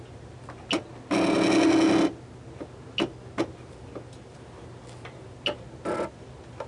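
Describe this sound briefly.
Scattered light clicks and taps from handling the craft book and the Cricut cutting machine.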